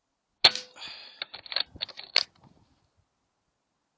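A .177 Reximex Regime PCP air rifle fires a single shot about half a second in, a sharp crack with a short ringing tail. Over the next two seconds come a string of metallic clicks and rattles, ending in a second sharp click.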